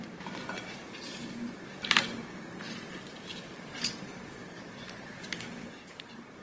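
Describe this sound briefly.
Scattered light clicks and taps of metal tongs against a ceramic bowl and a plastic salad container as salad is served out.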